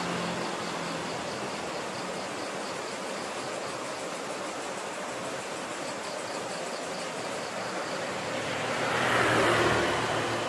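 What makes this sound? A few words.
car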